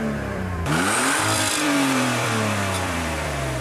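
Car engine revved in neutral/park: the revs fall away, surge sharply about a second in, then slowly die back down before cutting off abruptly.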